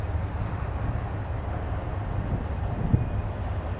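CN freight train cars rolling past with a steady low rumble of wheels on rail, and a single brief thump about three seconds in.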